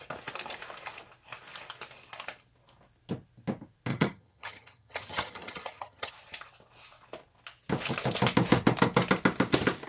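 Plastic crinkling and rustling as packaging and a plastic container are handled, in scattered crackles with short pauses, turning into a dense run of rapid crackling for the last couple of seconds.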